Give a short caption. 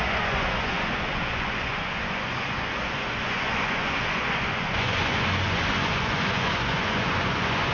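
Ocean surf washing over a rocky shore, a steady wash of noise mixed with wind.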